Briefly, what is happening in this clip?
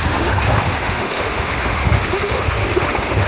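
Water trickling and splashing as a fine-mesh fishing net is lifted and worked in shallow muddy water, with an uneven low rumble underneath.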